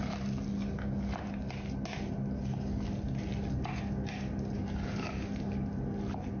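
Metal spoon stirring a thick walnut and red-pepper paste in a glass food-processor bowl, clicking and scraping against the glass about twice a second, over a steady low hum.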